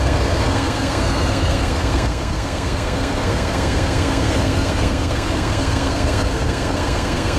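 Dodge Ram 1500 engine idling steadily under the open hood, with the A/C on maximum and its belt-driven compressor turning.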